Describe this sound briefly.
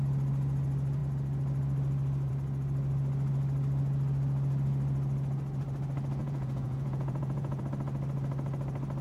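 Helicopter engine and rotor running steadily in flight: a constant low drone that neither rises nor falls.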